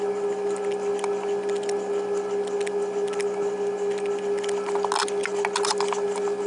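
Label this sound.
scissors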